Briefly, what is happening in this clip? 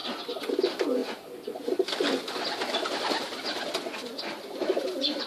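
Several domestic pigeons cooing, their low calls overlapping continuously, with scattered sharp clicks among them.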